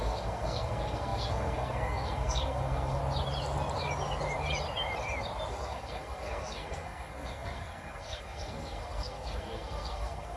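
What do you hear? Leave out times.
Outdoor ambience of many small birds chirping in short repeated calls over a low rumble.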